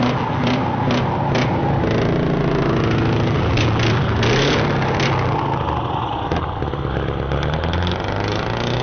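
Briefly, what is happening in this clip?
Scania 164 V8 truck engine running very loud and being revved up and down over and over.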